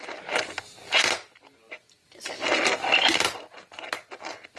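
Tech Deck fingerboard clacking on a wooden tabletop as fingers pop and flick it in repeated trick attempts. There are several bursts of sharp clacks with short noisy scraping or rolling stretches between them.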